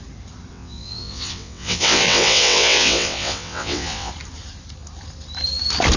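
A large carp thrashing in a cast net on the grass, slapping and rustling the wet mesh in two loud bursts, one about two seconds in and another near the end.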